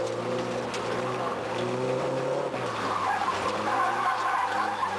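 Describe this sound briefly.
Rally car engine heard from inside the cabin, revving hard and rising and falling in pitch over and over as the driver shifts and brakes through the stage.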